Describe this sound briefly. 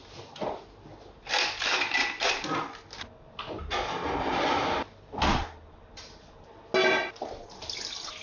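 A run of kitchen prep sounds: parchment paper crinkling as it is pressed into a cast-iron grill pan.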